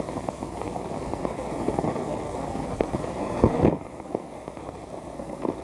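Hiss and crackle of an old film soundtrack, scattered with small clicks. A louder thump comes about three and a half seconds in, and the hiss is lower after it.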